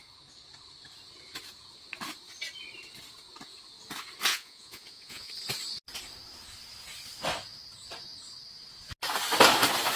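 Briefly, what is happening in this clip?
Insects droning steadily at a high pitch, under scattered sharp knocks and clatter.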